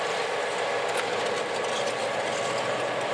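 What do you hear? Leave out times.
Diesel switcher locomotives hauling a freight train past at low speed.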